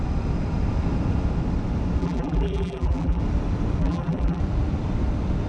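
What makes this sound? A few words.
motorcycle engine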